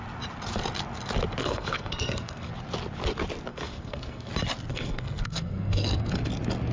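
Irregular scraping, rustling and clicking of asphalt shingles and the old metal box vent flange being handled and worked loose, with a few sharper knocks of a flat bar against them.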